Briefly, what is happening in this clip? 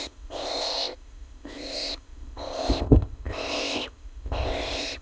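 Young barn owls giving a run of rasping hisses.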